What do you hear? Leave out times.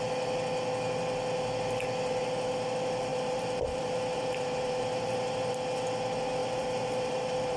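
A steady electrical hum, one low tone with fainter higher tones.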